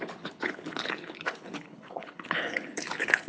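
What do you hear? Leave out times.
Close-miked eating sounds.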